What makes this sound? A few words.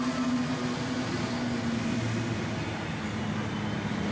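mechanical hum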